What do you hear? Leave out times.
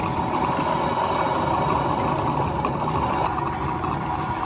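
Technivorm Moccamaster drip coffee maker brewing, a steady bubbling gurgle as its heater pushes water up the tube onto the grounds.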